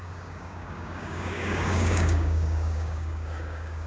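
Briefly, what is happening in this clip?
A car driving past.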